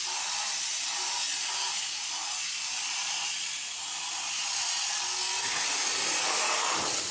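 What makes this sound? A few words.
RC car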